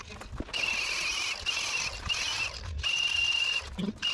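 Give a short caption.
Cordless angle grinder with a wire wheel stripping peeling ablative bottom paint from a fiberglass sailboat hull.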